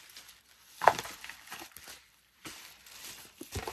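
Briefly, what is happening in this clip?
Poly bubble mailer being handled: the plastic crinkles and rustles as its adhesive flap is folded over and pressed shut, with scattered sharp clicks and taps against the plastic.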